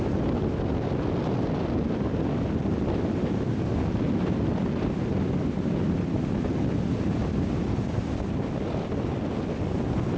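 Steady rushing roar of a passenger hovercraft's engines and twin ducted propellers as it runs over the sea, mixed with wind buffeting the microphone.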